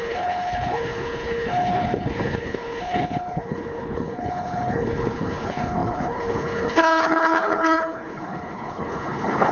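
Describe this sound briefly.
A level-crossing warning alarm sounds two alternating tones over and over.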